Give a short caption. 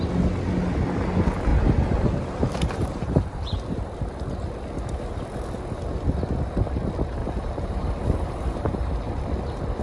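Wind rushing over the microphone of a bicycle-mounted camera riding along a city street, with rattles and knocks from the bike going over bumps in the road.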